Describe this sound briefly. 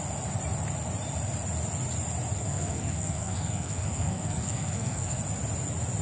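Swamp insect chorus, a continuous high-pitched buzz that holds steady, over a low steady rumble.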